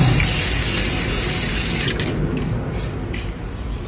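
Aerosol spray can of black paint spraying one burst of about two seconds, then cutting off; a light click near the end.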